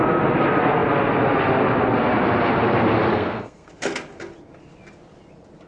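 Jet airliner flying overhead, a steady loud rush of engine noise that cuts off suddenly about three and a half seconds in. Then two light clinks of galvanized metal buckets being handled.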